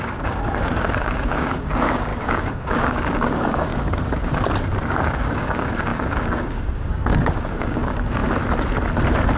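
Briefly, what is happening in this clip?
Wheels rolling over a rough, gravelly trail: a steady crunching rush with frequent knocks and rattles.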